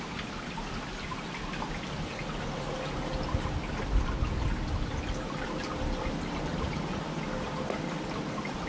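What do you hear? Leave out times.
Water trickling steadily in an outdoor pedestal fountain.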